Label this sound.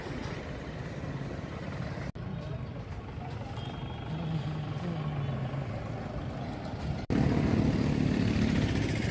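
car horn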